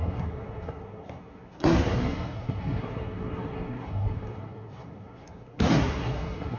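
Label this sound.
salute cannon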